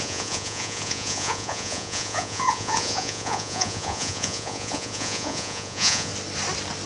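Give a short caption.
Eleven-day-old Old English Sheepdog puppies giving short, high squeaks and whimpers at scattered moments.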